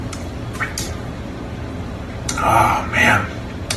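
A man savouring a sip of whiskey: faint mouth clicks early on, then two short breathy exhales a little over halfway through.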